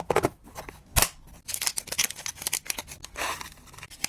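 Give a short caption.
Small clear plastic snack bags crinkling and rustling in the hands as they are filled and handled, with irregular sharp clicks and taps of plastic.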